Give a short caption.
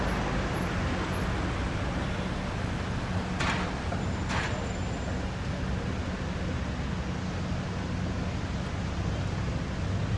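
Steady road traffic noise from a busy multi-lane avenue, a continuous low rumble of car engines and tyres.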